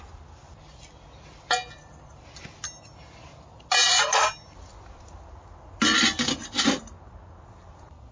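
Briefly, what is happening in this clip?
Metal camp cookware clinking and clattering as it is handled: one sharp ringing clink.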